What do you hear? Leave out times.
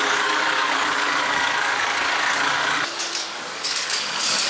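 Telehandler's diesel engine running.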